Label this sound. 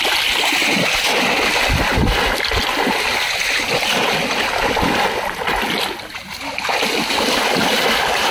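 water splashing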